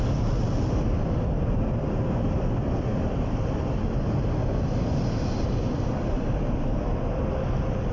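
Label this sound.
car wash dryer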